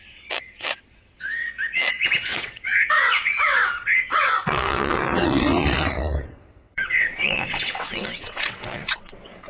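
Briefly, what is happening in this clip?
Small birds chirping, with short twittering calls and whistled notes that come in scattered bursts.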